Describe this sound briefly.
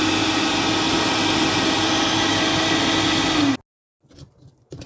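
Countertop blender motor running, chopping raw chicken, green pepper and spices into a paste.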